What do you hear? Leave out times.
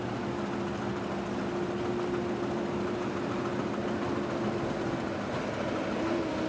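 City street traffic.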